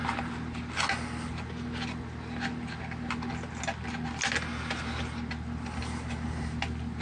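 Scattered small plastic clicks and taps of hands fitting a power switch onto an RC buggy's chassis, with a sharper click about four and a half seconds in, over a low steady hum.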